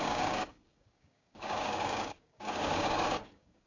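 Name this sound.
sewing machine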